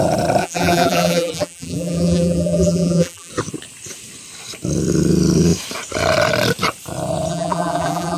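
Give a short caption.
Kangal/Great Pyrenees mix dog growling and snarling over a raw chicken thigh, guarding its food.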